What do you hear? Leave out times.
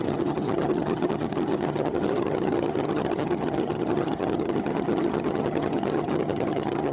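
Drag-racing car engine idling steadily at the starting line, a dense, even running sound with no launch or full-throttle run.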